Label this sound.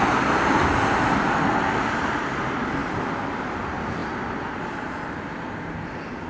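vans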